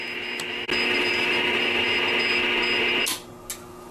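Shortwave receiver hiss and band static from a vintage National NC-173 tube receiver. It jumps up suddenly about a second in and cuts off sharply near the end, with a faint high tone keying on and off underneath.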